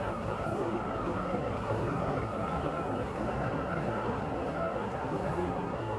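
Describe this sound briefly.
Duewag B80D light-rail car running between stops, heard inside the passenger compartment: a steady rumble of wheels on rail with a faint motor and gear whine that creeps slowly up in pitch.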